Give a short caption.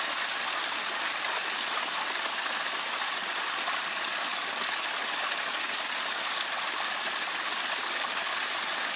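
Steady rushing of running water, an even wash of sound with nothing else standing out.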